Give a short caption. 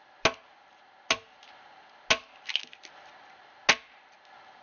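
Axe blows hewing the side of a dead ash log, sharp chops into dry hardwood.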